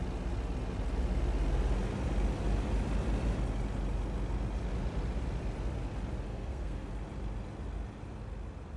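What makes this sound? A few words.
truck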